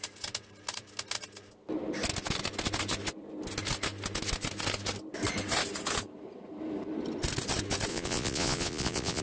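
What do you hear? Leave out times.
Metal-cutting and welding sounds, broken up by edits.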